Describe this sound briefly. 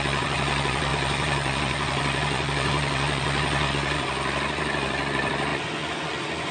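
Band sawmill cutting lengthwise through a trembesi log: a steady motor hum under the dense hiss of the blade in the wood.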